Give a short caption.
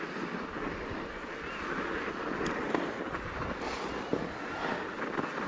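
Fat-bike tyres rolling through snow, a steady crunching rush scattered with small clicks and knocks, with wind on the microphone.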